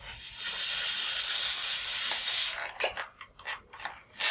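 Hiss of forceful breath blown by mouth into a long latex twisting balloon as it inflates, steady for about three seconds, with a louder rush of air near the end.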